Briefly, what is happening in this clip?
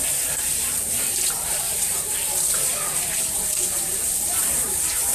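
Water spraying from a garden hose onto a wet dog's coat and splashing on a tiled floor, a steady hiss.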